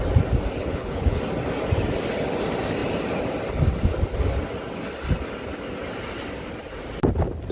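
Blizzard wind buffeting the microphone in uneven low gusts. It breaks off abruptly near the end, where a new windy recording begins.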